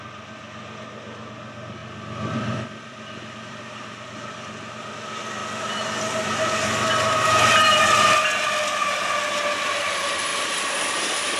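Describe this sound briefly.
A freight train passing.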